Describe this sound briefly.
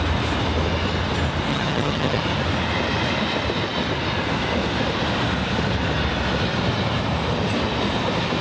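Container wagons of a long intermodal freight train rolling past at speed: a steady, loud rumble and clatter of steel wheels on rail.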